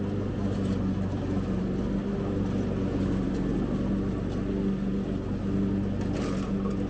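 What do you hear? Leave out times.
Cub Cadet zero-turn mower's engine running steadily under load while mowing, a continuous even hum that holds its pitch.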